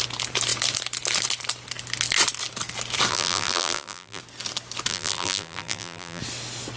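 Foil wrapper of a baseball card pack being torn open and crumpled by hand: dense crackling for about four seconds, then a few scattered crinkles that die away.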